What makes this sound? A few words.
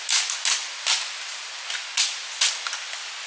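knocking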